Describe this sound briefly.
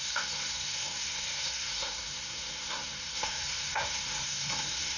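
Sliced porcini mushrooms sizzling steadily in butter and olive oil in a stainless steel pot as they are stirred.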